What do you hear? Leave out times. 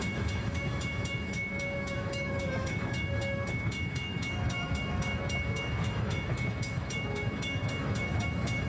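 Aurizon coal train passing.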